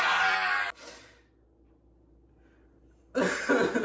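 A man's short, high-pitched scream of dismay lasting under a second, followed by a quiet stretch of about two seconds, and another loud burst of sound near the end.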